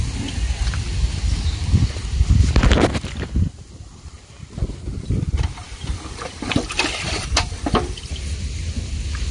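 Hands groping and sloshing in shallow muddy water, with irregular splashes and drips. The loudest splashes come about two and a half seconds in, followed by a quieter stretch and then scattered small splashes.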